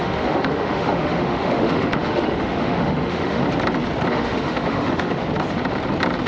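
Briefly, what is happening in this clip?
Steady running noise inside a KiHa 31 diesel railcar under way: the diesel engine and the wheels on the rails make a constant loud rumble.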